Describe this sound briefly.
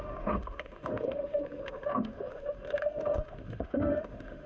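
Underwater sound heard through an action camera's waterproof housing: a muffled water murmur with a steady low hum and sharp clicks scattered throughout.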